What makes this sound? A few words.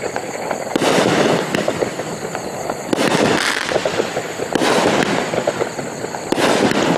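fireworks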